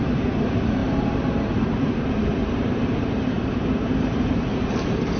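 Steady low background rumble, like a room's machinery or ventilation hum, with a faint click about five seconds in.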